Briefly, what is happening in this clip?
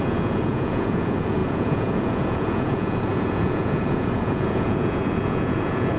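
Helicopter in steady cruising flight, heard from inside the cabin: a dense, even rumble of rotor and turbine engine, with several faint high whining tones from the turbine that hold steady.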